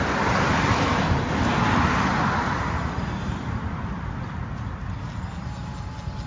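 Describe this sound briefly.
A car passing on the street.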